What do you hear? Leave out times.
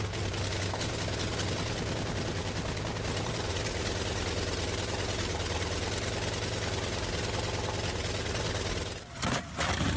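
Large radial aircraft piston engines running loudly on test stands. There are two clips.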